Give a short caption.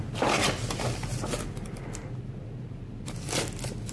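Plastic packaging bags crinkling and paper inserts rustling as parts are handled and pulled from a molded pulp tray.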